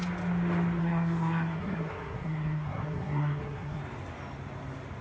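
E-2 Hawkeye twin-turboprop radar plane flying over: a steady propeller drone whose pitch drops slowly as it passes, fading toward the end.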